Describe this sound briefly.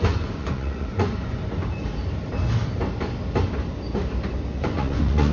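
Metra commuter train running, heard from inside a passenger coach.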